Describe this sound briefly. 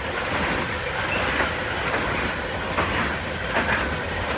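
Loaded covered hopper cars of a freight grain train rolling past at close range: a steady rumble of steel wheels on rail.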